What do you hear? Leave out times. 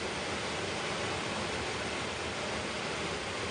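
Steady, even rush of flight-deck noise in a Boeing 777-300ER during ground movement: ventilation airflow over the hum of the idling engines.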